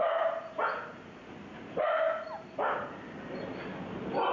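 Several puppies yapping behind a kennel fence: short, high barks and yelps, one every second or so. A brief scratchy rasp comes right at the start.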